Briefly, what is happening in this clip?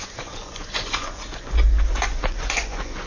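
Close-miked eating: biting into a folded omelette and chewing mouthfuls of khichdi (spiced rice and lentils) eaten by hand, with many small mouth clicks and occasional dull low bumps.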